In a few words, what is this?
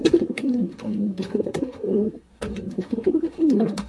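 pigeon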